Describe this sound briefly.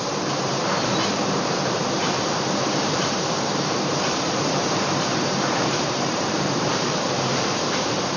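LVD Axel Linear 3015L 4 kW laser cutter cutting 1.3 mm galvanized steel sheet: a steady, loud hiss at the cutting head.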